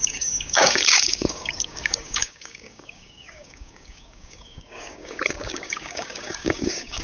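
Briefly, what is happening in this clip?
Shallow water splashing and dripping as a wet gill net is lifted and picked through by hand.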